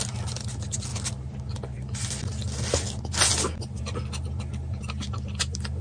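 Close-miked eating: small clicks and crackles of chewing and of fingers working through a plate of biryani rice, over a steady low hum. A short breathy hiss about three seconds in.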